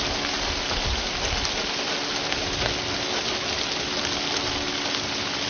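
Steady rain falling, with many small drops ticking through it.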